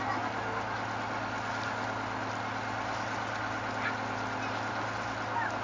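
Landing craft's engine running at a steady cruising drone as the boat moves along the river. A couple of short bird calls come through about three and a half seconds in and again near the end.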